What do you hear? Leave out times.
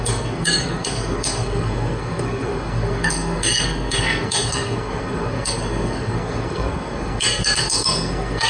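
Metal spoon and fork clinking and scraping against ceramic bowls and a plate while eating, in irregular clusters of sharp clinks.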